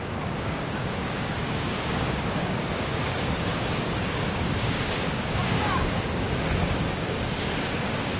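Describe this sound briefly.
Ocean surf surging into a channel in dark volcanic shoreline rock and crashing, throwing up spray, with wind buffeting the microphone.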